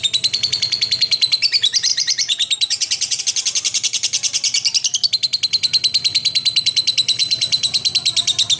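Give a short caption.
A lovebird's ngekek.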